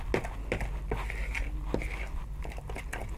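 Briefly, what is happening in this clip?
A metal spoon stirring and mashing a thick, wet bait paste in a plastic bowl: soft squelching with irregular clicks of the spoon against the bowl.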